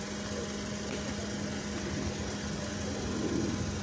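Steady engine hum of a vehicle idling, with a faint click about a second in.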